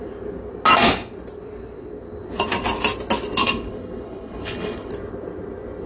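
Metal spoon clinking against ceramic dishes: a sharp clatter about a second in, a run of quick clinks a couple of seconds later, then a short scrape.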